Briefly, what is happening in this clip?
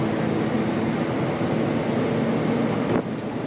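Mercedes 180E's four-cylinder engine running under load inside the stripped-out cabin, with road and wind noise.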